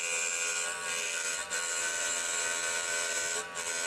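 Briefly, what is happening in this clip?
Hegner scroll saw running at mid-range speed, its jeweler's metal-cutting blade sawing slowly through thin mild steel (about 20 gauge) backed with MDF: a steady buzzing hum with a few brief dips.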